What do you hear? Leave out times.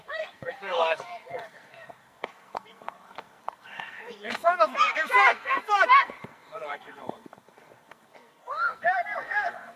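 Shouting voices of players and coaches during a youth soccer match, coming in bursts with short quiet gaps between.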